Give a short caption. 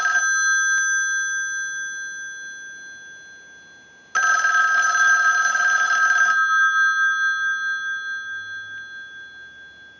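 The mechanical bell of a Western Electric 500-series rotary dial wall telephone ringing in on ring cycles sent from a line analyzer, as for an incoming call.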